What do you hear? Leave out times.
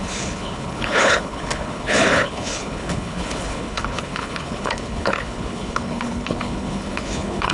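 A Southern Class 377 Electrostar electric train approaching.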